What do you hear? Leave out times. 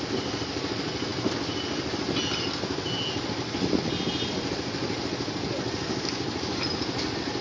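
Motorbike engines idling while a passenger train rolls slowly past, a steady mix of engine noise and rolling rumble.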